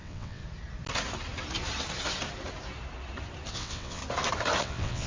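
Rustling and crackling of stiff plant leaves being handled, in two bouts, the second shorter, over a low steady rumble.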